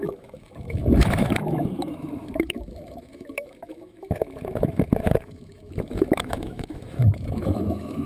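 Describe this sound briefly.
Scuba diver breathing through a regulator.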